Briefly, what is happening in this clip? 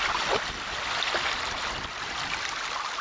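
Small Baltic Sea waves washing onto a shallow sandy beach.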